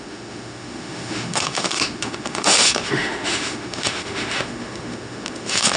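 Coffee pouches and tea sachets crinkling as they are handled, in two spells: one about one and a half to two and a half seconds in, a shorter one about five and a half seconds in.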